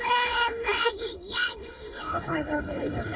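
A toddler's high-pitched, drawn-out whining cry lasting about two seconds and wavering in the middle, followed by talking.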